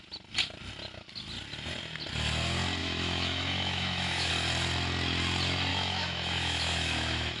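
Sport motorcycle engine revved high and held at steady revs for about five seconds while the rear wheel spins the bike round in a 360 on loose dirt, then backing off near the end. Before the revs come up it runs quieter, with a few sharp clicks.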